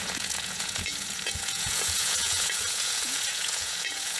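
Onions, shallots, ginger, garlic and green chillies sizzling in hot oil in a pan as they are stirred, with a steady hiss and about five sharp knocks of the spoon against the pan.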